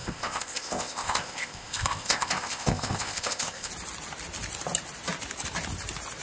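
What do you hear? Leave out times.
Irregular clicks and light knocks from metal tongs against an aluminium foil tray in a steel charcoal grill as small trout are turned, along with a seasoning shaker being shaken over them.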